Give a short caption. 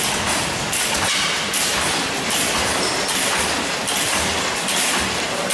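Antique stationary gas engines running.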